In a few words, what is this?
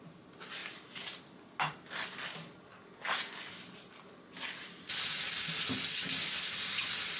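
water tap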